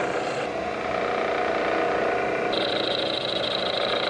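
Vertical milling machine with an end mill cutting metal: steady spindle and cutting noise. About two and a half seconds in it changes to a second cut that carries a steady high whine.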